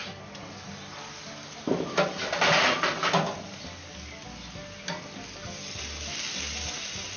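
Stainless steel lid of a Coobinox gas grill being raised with a loud metallic rattle and knocks about one and a half to two and a half seconds in. Then pork neck steaks sizzle on the hot grates over the burners, the sizzle growing near the end as tongs turn them.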